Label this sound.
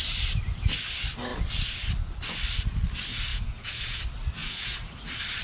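spray can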